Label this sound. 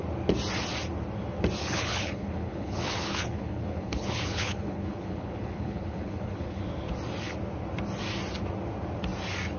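fur brushing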